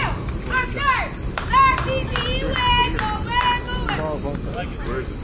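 Young girls' high-pitched voices shouting and chanting a cheer, with a few sharp claps mixed in through the middle.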